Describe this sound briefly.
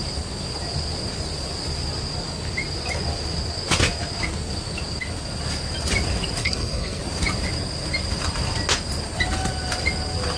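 Steady, high-pitched chirring of insects.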